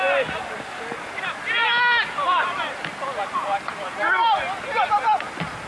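Short, unintelligible shouts called out across an outdoor soccer field during play, four separate calls, heard at a distance on camcorder audio.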